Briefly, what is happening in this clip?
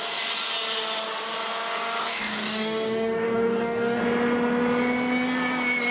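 Rotax Max Junior racing karts, with 125 cc single-cylinder two-stroke engines, buzzing around the circuit together.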